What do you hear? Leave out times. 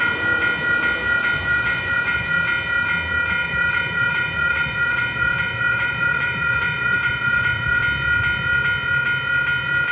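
Railroad crossing warning bells ringing steadily in a quick even rhythm, the signal that a train is approaching, heard from inside a car over a low steady hum.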